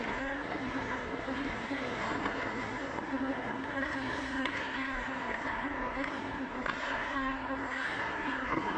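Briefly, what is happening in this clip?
Ice hockey skates scraping and carving on the ice over a steady hum.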